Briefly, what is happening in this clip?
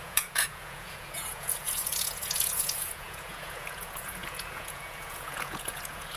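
Chicken pieces being mixed by hand in a liquid marinade in a basin: wet squelching, sloshing and dripping.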